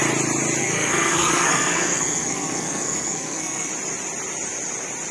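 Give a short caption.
A motor vehicle passing on the road.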